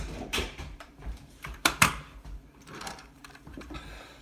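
A run of irregular knocks, clicks and rustles from things being handled, the sharpest pair about one and a half seconds in.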